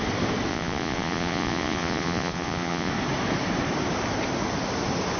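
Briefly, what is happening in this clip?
Steady rushing hiss of flowing river water.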